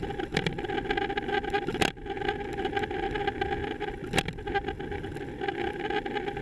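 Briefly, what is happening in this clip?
City road traffic heard from a moving bicycle.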